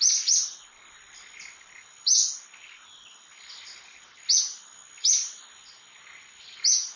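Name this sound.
bird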